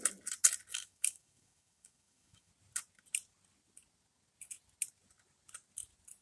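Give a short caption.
Plastic clicks and short rattles of a toy rear-loader garbage truck being worked by hand at its back end.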